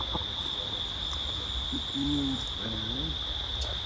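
Steady high-pitched drone of insects singing without a break, with a faint low voice murmuring briefly about halfway through.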